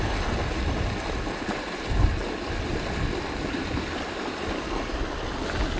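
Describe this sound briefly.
Steady rush of a high, rain-swollen creek flowing.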